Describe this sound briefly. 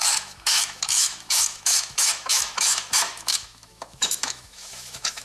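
Hand ratchet with a Torx bit clicking in quick, even strokes as it backs out the screws on a snowmobile's brake caliper cover.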